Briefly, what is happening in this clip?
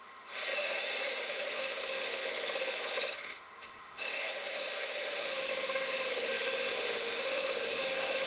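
Turning tool cutting a wooden blank spinning on a wood lathe: long loud scraping cutting passes, broken by several short pauses where the tool comes off the wood.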